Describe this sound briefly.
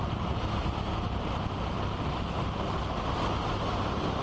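Mud Buddy Sport V 44 hp surface-drive mud motor idling with a fast, even pulse.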